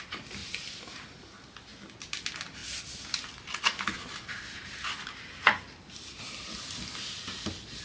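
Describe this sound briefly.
Hands rubbing and smoothing the glossy release paper and film of a wrinkled diamond painting canvas. The paper rustles and crinkles, with scattered sharp crackles.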